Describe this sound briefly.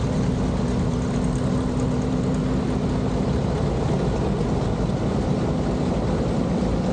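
Antique Oliver farm tractor engines idling: a steady low drone with no revving.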